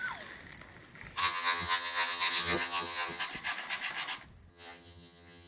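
Zoomer robot dog playing a recorded dog-panting sound through its small speaker: a quick, even run of pants lasting about three seconds, starting about one and a half seconds in.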